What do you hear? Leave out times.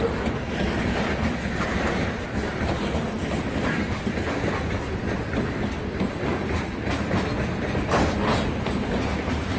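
Freight cars (tank cars and covered hoppers) rolling past: a steady rumble of steel wheels on the rails, with the clatter of wheels passing over rail joints.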